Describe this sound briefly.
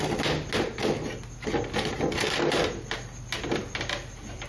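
Interlocking wooden stool parts knocking and rubbing as the foot ring is worked down over the legs toward its notches: irregular clicks, taps and short scrapes in clusters.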